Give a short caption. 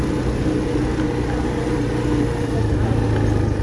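Motorcycle engine running while the bike is ridden through traffic, its note rising and falling a few times with speed, over the steady noise of the road and nearby cars.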